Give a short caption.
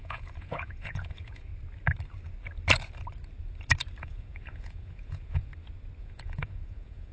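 Muffled underwater sound heard through a GoPro's waterproof housing during snorkeling.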